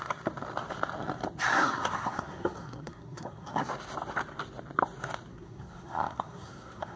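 Pages of a large picture book being turned and handled: irregular paper swishes and rustles with a few small clicks, the loudest swish about one and a half seconds in.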